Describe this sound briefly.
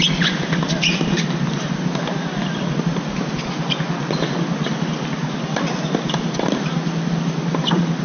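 Outdoor ambience with a steady low hum and scattered faint clicks and taps.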